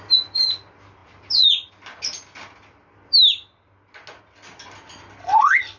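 African grey parrot whistling: a few short high chirps, two sharp falling whistles, and a rising whistle near the end.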